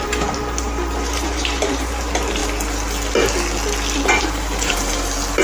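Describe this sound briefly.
Chicken and liver pieces frying on a bed of vegetables in a nonstick pan, with a steady sizzle, while a metal spatula stirs them and knocks against the pan several times.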